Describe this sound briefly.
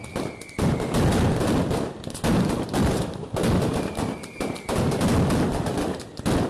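Mascletà: a dense, continuous barrage of firecracker bangs (masclets) going off in rapid succession at ground level.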